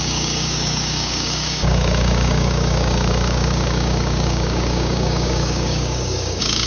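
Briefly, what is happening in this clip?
Wood-Mizer LT15 bandsaw mill running as its blade saws through a cedar cant, a steady motor hum with the hiss of the cut. The sound shifts abruptly in level and tone several times.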